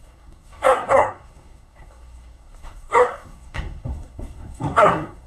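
Hungarian Vizsla puppies barking in play: a quick double bark, then two single barks about two seconds apart.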